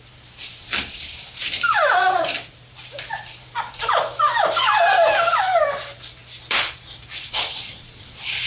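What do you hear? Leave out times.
Seven-week-old American Bully puppies whining.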